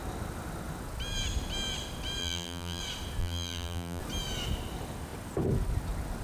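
A bird calling a series of six arched, ringing notes starting about half a second in, over a faint low background rumble; near the end a single dull thump is the loudest sound.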